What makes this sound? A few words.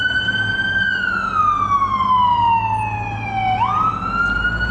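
siren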